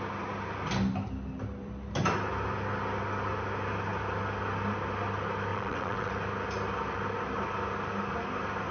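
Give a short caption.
Lithograph press work: a steady hum.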